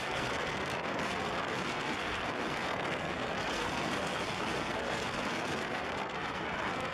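Strong storm wind buffeting the microphone: a steady rushing noise with an irregular low flutter and no letup.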